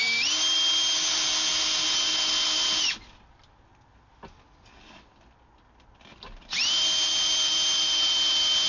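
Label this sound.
cordless drill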